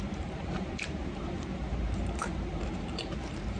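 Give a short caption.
A person chewing a mouthful of tteokbokki rice cake with the mouth closed, quietly, with scattered small wet mouth clicks.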